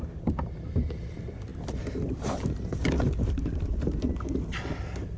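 Wind rumbling on the microphone, with scattered knocks and clicks from the gaff and fish being handled on a plastic kayak.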